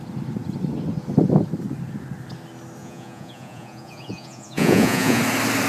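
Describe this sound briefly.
Roadside traffic.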